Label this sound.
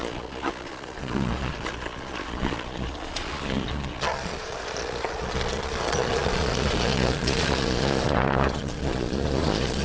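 bike riding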